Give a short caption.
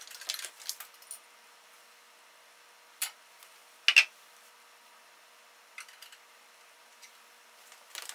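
Scattered clicks and knocks as a vacuum chamber is handled and closed.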